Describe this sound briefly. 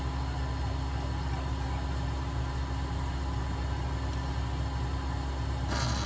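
Veterinary oxygen cage with nebulizer running during a cat's inhalation and oxygen therapy: a steady low mechanical hum with constant tones.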